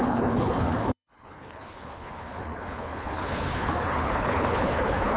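Steady low outdoor rumble and hiss that cuts out abruptly about a second in, at a cut in the recording, then fades back up to the same steady rumble.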